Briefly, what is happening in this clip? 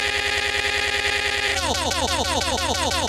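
A man's shouted voice chopped into a rapid stutter loop.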